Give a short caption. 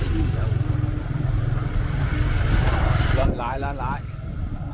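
Strong wind buffeting the microphone.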